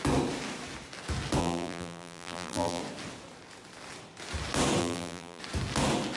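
Boxing gloves punching Fairtex focus mitts, five sharp smacks a second or two apart as punch combinations land on the pads.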